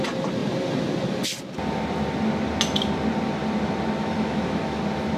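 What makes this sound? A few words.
torch; rolling mill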